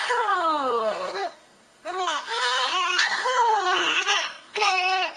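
A baby laughing in high-pitched squeals, in three bursts with short pauses between them.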